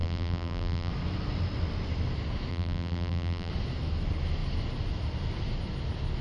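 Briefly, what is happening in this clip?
Steady night chorus of cicadas, an even hiss with a faint fast pulsing high up, over a constant low rumble.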